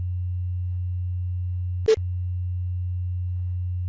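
Steady 90 Hz sine test tone, a pure low hum. About two seconds in there is one sharp click, where the tone switches from the left speaker to the right.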